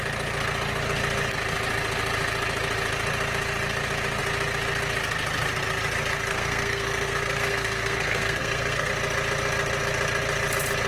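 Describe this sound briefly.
Tractor engine idling steadily at an even pitch, with no revving.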